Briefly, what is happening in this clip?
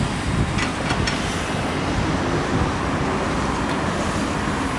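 Diesel engine of a Daewoo crawler excavator running under load as it digs and swings, its pitch rising a few times as the hydraulics take the strain. Steady road-traffic noise runs underneath.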